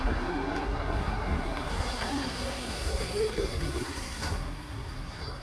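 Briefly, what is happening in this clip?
Esslingen GT4 articulated tram heard from inside the passenger compartment: low running rumble with a whine that falls in pitch several times as the tram slows, plus a few light clicks and knocks.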